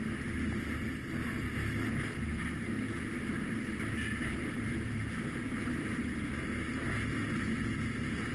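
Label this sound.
freight train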